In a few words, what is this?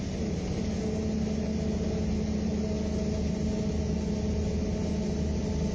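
bus engine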